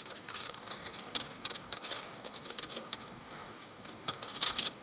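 Hand screwdriver turning a pivot screw with a washer into a wooden saw handle: a run of small, irregular clicks and scratches as the screw is driven in.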